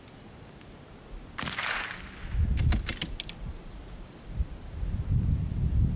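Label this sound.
rifle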